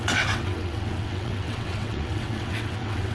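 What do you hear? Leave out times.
Chicken pieces frying in a stainless steel pan, sizzling steadily over a low hum.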